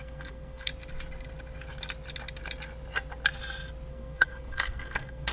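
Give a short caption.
Small metal mounting hardware (bolt, washers, nut) clinking and clicking as it is handled and fitted to an LED work light's mounting bracket, with knocks and rubbing from handling the light. The clicks come irregularly, over a steady faint hum.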